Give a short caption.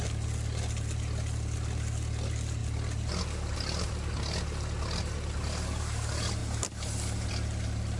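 Sherp 6x6 amphibious ATV's diesel engine running steadily with a heavy low drone as it drives through a swamp.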